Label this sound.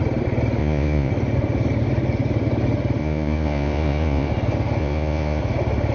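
motorcycle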